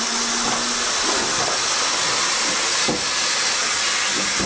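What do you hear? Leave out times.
Steam hissing steadily from Southern Railway S15 No. 506, a steam locomotive, with a ringing whistle-like tone in the hiss.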